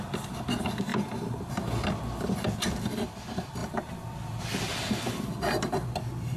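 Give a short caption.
Handling and fitting the metal latch parts of a motorcycle top case lock: a string of sharp clicks and light knocks of small metal and plastic parts.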